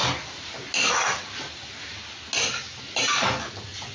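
A long metal spatula scraping and stirring chunks of bottle gourd curry around a metal kadhai. There are four scrapes, each sharp at the start and then fading, with short gaps between them.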